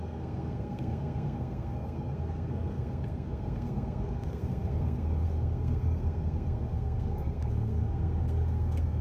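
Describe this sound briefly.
ADL Enviro 400 Hybrid double-decker bus heard from inside its cabin: a steady low rumble with a constant thin whine while it waits in traffic.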